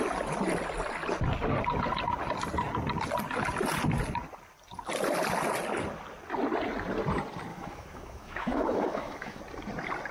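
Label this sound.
kayak paddling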